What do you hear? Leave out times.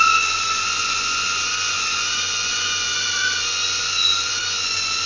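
BetaFPV Aquila16 FPV quadcopter's motors and propellers whining steadily in flight, the pitch dipping and rising briefly a few times as the throttle changes.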